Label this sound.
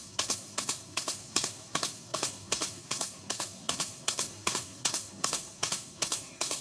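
bag machine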